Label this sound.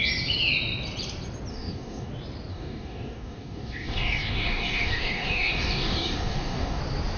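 birds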